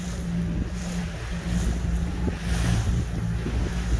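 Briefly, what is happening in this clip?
A small boat's motor running steadily while under way, with wind buffeting the microphone and water rushing and splashing along the hull.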